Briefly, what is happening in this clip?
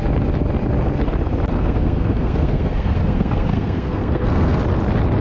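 Honda Africa Twin motorcycle riding two-up at road speed, its parallel-twin engine running steadily under constant wind noise on the camera's microphone.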